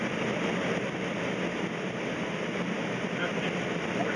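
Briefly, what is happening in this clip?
Steady rush of airflow and engine noise on the flight deck of a Boeing 767 on final approach, holding an even level with no distinct events.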